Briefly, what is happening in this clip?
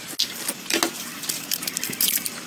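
Eggs cracked on the rim of a steel bowl.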